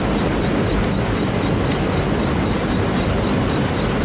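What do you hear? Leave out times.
Steady rush of river current flowing past a concrete weir, with a low rumble underneath and many faint, high, quick chirps scattered through it.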